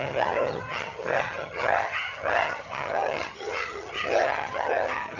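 Dogs in a pack barking over and over, about two barks a second without a break.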